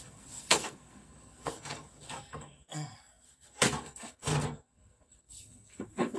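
Irregular knocks and clatters from handling an LED TV's plastic back cover as it comes off the set. The loudest knocks come right at the start and again near the end.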